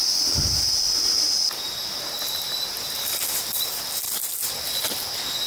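Insects droning in one steady high note, with a dull thump less than a second in. About two seconds in the drone cuts off abruptly, leaving a fainter thin insect note and scattered crunching footsteps on a dry, leafy forest trail.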